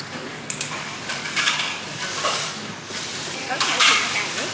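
Indistinct voices of people talking in the background, with general noisy bustle.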